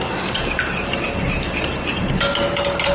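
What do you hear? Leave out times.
Wire whisk beating a thin liquid batter of egg, milk and oil in a glass bowl, its metal wires clicking against the glass: a couple of separate clicks.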